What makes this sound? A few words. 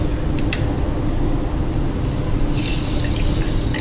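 pouring liquid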